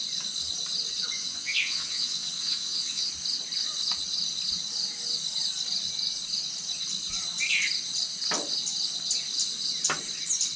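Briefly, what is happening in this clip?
Outdoor evening chorus.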